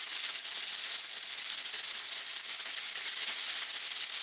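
Swordfish steaks sizzling steadily as they sear on a hot ridged grill pan, a constant high, even hiss.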